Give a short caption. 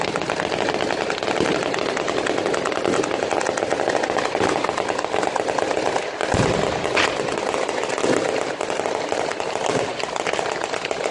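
A Sanseverese-style ground firework battery going off.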